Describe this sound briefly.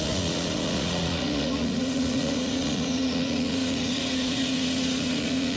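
A hot rod semi truck's diesel engine running at full power, pulling a weight sled down a dirt track.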